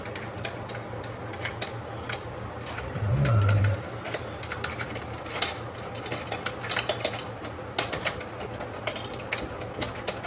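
Scattered small clicks and taps of computer hardware being handled and fitted inside a Mac Pro tower, with a brief low murmur about three seconds in.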